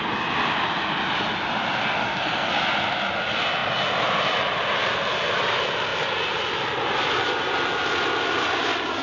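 F-35B Lightning II in short-takeoff/vertical-landing hover mode, its F135 jet engine and shaft-driven lift fan running. It makes a loud, steady jet roar, with whining tones that slowly fall in pitch as the jet comes closer.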